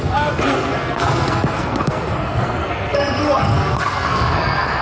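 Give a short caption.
Pickleball play: hard paddles popping against plastic pickleballs again and again, with the sharp hits ringing in a large indoor hall. Short high squeaks, typical of sneakers on the hardwood court, come in between.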